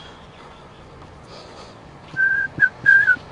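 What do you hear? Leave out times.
A person whistling a tune in three phrases.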